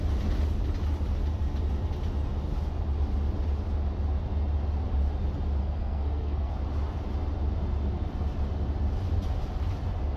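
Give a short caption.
Wrightbus GB Hawk single-deck bus on the move, heard inside the cabin from the rear seats: a steady low engine and driveline drone with road noise, even in level throughout.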